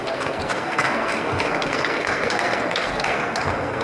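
Scattered applause from a small audience following a speech.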